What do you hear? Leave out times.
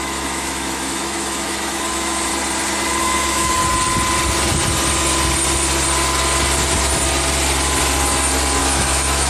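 John Deere F935 front mower's engine running steadily while it works a front loader bucket.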